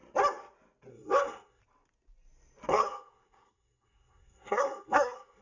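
A dog barking very loud, six sharp barks with uneven gaps, two of them close together near the end.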